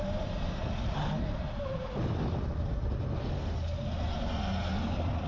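Sur Ron Light Bee electric dirt bike's motor whining, its pitch shifting with the throttle and dropping away about one and a half seconds in, over a steady low rumble.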